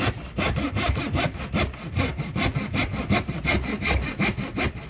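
Hand saw cutting a sheet of film-faced laminated plywood, with quick, even back-and-forth strokes.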